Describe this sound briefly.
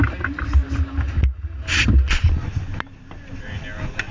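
Gusting wind buffeting the microphone outdoors, a heavy, uneven low rumble, with voices and chatter in the background.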